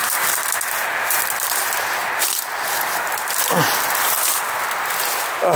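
Footsteps through dry woodland undergrowth and leaf litter: scattered small twig-and-leaf crackles with one sharper snap about two and a half seconds in, over a steady background hiss. A short murmur of a man's voice comes just before four seconds in.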